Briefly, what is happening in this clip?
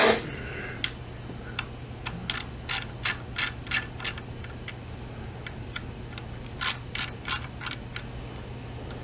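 Hand ratchet with a 5 mm socket clicking in short runs of quick clicks with pauses between, as jacking screws are turned in slowly and evenly to press a magnesium oil filter housing cover off its housing.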